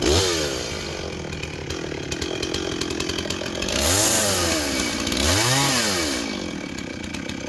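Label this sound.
chainsaw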